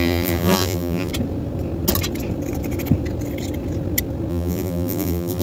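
Scissors cutting window screen mesh: a few faint, scattered snips, the clearest about two seconds in.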